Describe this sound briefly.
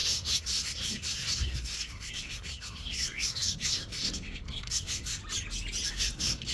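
A flock of budgerigars chattering and warbling without a break, a dense mix of quick chirps and squeaks.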